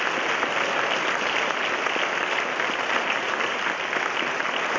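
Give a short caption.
A concert audience applauding steadily: many hands clapping at once in a dense, even clatter that holds its level.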